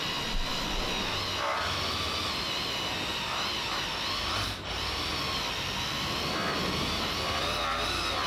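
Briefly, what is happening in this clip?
Cordless drill-style polisher with a foam pad buffing cutting compound into a plastic car tail-light lens.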